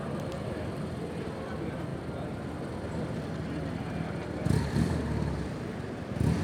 Zagreb, police leaving after the demonstrations - Center of town, near Varsavska
police vehicles leaving the demonstrations site (but still blocking access to the pedestrian zone in destruction)
City of Zagreb, Croatia